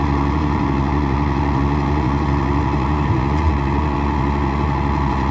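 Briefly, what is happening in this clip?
Tractor engine running steadily while it powers the hydraulic tipper raising a trailer load of sand.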